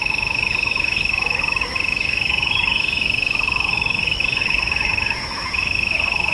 birds and Insects sounds, in the woods
Zoom H2n MS+XY